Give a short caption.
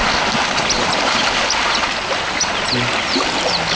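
Water sloshing and splashing as several African elephants wade, roll and play in a pond, in a steady rush with many small high splashes.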